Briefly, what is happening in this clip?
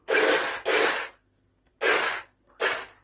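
1/16-scale RC Tiger I tank's electric drive motors, gearboxes and tracks whirring in short spurts of driving.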